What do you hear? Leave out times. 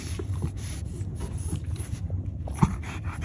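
French Bulldog mother panting rapidly and evenly while nursing a newborn puppy.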